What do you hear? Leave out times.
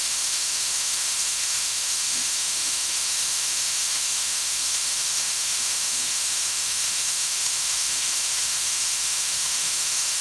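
Asparagus pieces frying in oil in a wok, giving a steady sizzling hiss.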